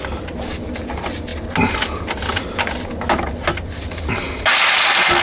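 Clicks and rattles of a socket being worked onto a flywheel bolt. About four and a half seconds in, a Bauer corded impact driver starts hammering loudly on the bolt to undo it.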